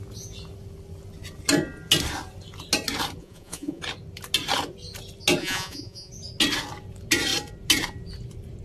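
Metal spatula stirring sausage pieces in sauce in a metal wok, knocking and scraping against the pan about twice a second, starting a little under two seconds in.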